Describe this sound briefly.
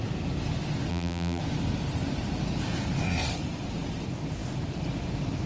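Steady low rumble inside a car cabin.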